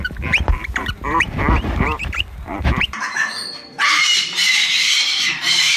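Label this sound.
cockatoo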